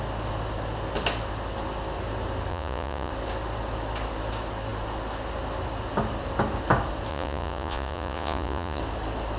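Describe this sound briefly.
Metal clinks and knocks from a steel strap clamp and tools being handled on a milling machine table, over a steady machine-shop hum.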